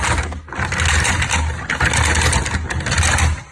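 Plastic clattering and rattling from a toy train playset right by the microphone, with a low hum beneath and sharp clicks, in uneven surges about once a second. It cuts off abruptly shortly before the end.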